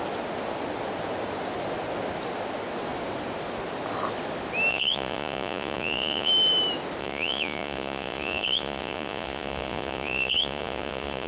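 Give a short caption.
Greater pewee calling.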